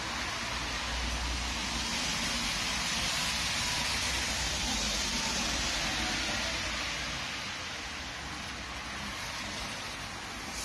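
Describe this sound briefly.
Street traffic noise: a steady hiss with a low rumble underneath.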